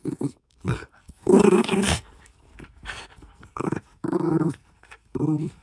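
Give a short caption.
Shiba Inu play-growling at a work glove in irregular bursts.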